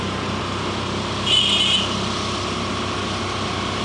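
Road vehicle engine running steadily while driving along a road. A short high-pitched toot sounds about one and a half seconds in, and two more come close together near the end.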